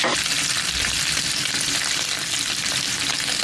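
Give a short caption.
Food frying in a pan with a dense, steady sizzle and a few sharp clicks.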